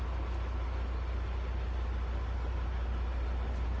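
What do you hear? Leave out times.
Peterbilt truck's diesel engine idling, a steady low drone heard from inside the cab.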